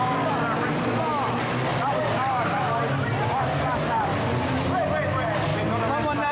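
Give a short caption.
Engines of several banger racing cars running and revving together, their notes rising and falling, with noisy spectators talking close by.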